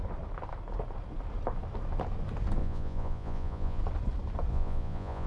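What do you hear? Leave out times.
Vehicle driving slowly on a gravel road: a steady low rumble with continual crunching and crackling of gravel under the tyres.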